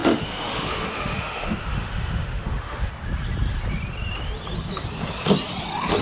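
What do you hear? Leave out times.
Electric RC short-course trucks racing on a dirt track: motors whining up and down in pitch with the throttle, over a low rumble, with a few sharp knocks.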